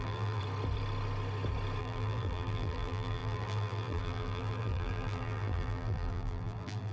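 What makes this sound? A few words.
car engine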